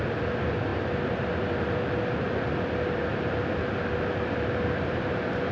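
KC-135 Stratotanker cockpit noise in cruise flight: a steady rush of engine and airflow noise with a thin, steady tone running through it.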